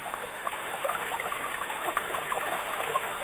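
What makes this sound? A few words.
water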